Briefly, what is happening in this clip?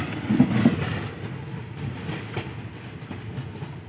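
A passenger train's carriages rolling past, wheels clattering over the rail joints with a steady low rumble.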